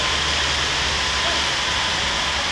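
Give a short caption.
Steady hiss of heavy rain over a low rumble of city traffic.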